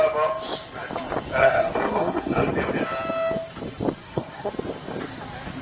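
Steam roller's whistle blown in a few short toots during the first four seconds, then a few sharp knocks.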